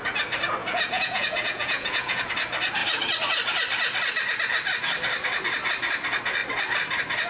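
Laughing kookaburra giving its loud laughing call, a fast unbroken run of repeated notes.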